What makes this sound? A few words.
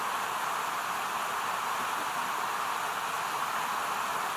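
rushing noise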